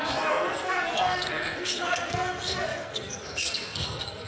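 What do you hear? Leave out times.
Basketball in play on a hardwood court: a ball bounces with a few sharp thuds.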